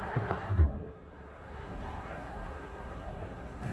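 A loud low thump just under a second in, then a steady murmur of background noise.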